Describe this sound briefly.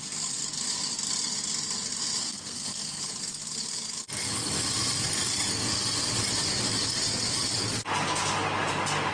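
Steady roar of a gas burner firing a bronze-melting furnace.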